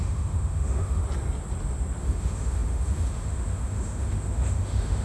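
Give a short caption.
Insects droning steadily in one high, unbroken tone, over a low rumble, with a few faint clicks.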